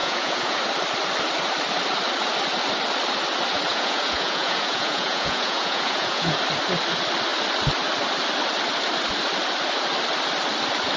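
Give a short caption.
A small waterfall and cascading stream splashing steadily over limestone and calcareous tufa ledges, a constant rushing of water.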